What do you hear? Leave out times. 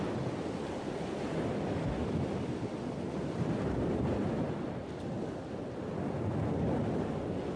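Ocean surf.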